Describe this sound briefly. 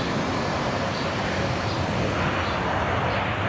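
Jet engine noise of a landing Boeing 777-200ER during its rollout.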